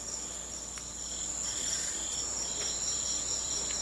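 Insects chirping in a steady chorus: a continuous high trill with shorter chirps repeating over it, and a low steady hum underneath.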